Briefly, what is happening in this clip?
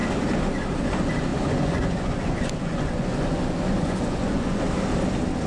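Front-engined bus driving at road speed, heard from inside the cab: a steady low engine and road rumble, with a couple of faint clicks.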